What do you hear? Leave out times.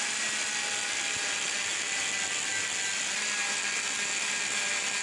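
Angle grinder with a polishing pad running at speed against a steel axe head, a steady whine that steps slightly in pitch as the pressure changes.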